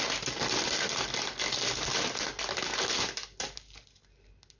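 Small zip-lock plastic bags of resin diamond-painting drills crinkling as they are handled. The crinkling stops about three and a half seconds in, leaving a few faint clicks.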